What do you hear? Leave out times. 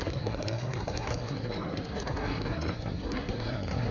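Wind buffeting an action camera's microphone as a gravel bike is ridden over a dirt road, with gravel crunching under the tyres and frequent small clicks and rattles from the bike over bumps.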